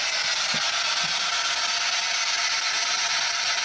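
Steady hiss of radio static from a spirit box, a radio scanning FM frequencies for voices.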